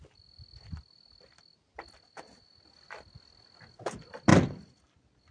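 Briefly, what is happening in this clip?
Footsteps and rustling of gear.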